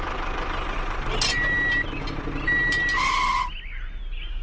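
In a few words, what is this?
tractor engine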